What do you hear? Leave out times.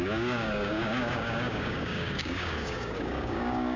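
Off-road dirt bike engines running hard, their pitch rising and falling quickly as the riders work the throttle, with several bikes overlapping.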